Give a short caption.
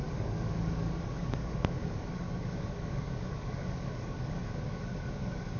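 Steady low hum of a car engine idling, heard from inside the cabin.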